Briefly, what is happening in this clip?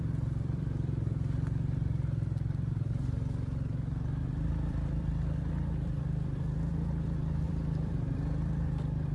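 Motorbike engine running steadily while riding, a constant low drone with no change in speed.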